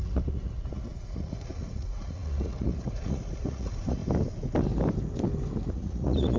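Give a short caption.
Wind buffeting a moving microphone over a low rolling rumble.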